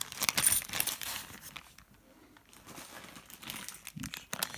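Thin plastic zip bag of coins crinkling as gloved hands rummage in it, busy for the first two seconds, quieter in the middle, picking up again near the end.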